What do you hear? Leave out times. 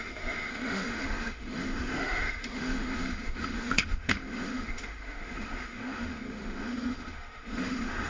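Enduro dirt bike engine revving up and down continuously under throttle on a rough, rocky trail, with scattered sharp knocks and clatter from the bike over rocks.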